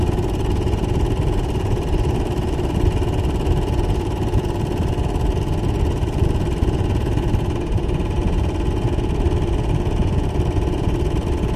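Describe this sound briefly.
Steady mechanical hum with a low rumble and a few held tones, unchanging throughout.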